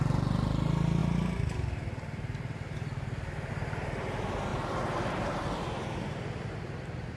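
Motor vehicle engine running close by, its low drone dropping away about one and a half seconds in, then steady road-traffic noise that swells and fades again midway as another vehicle passes.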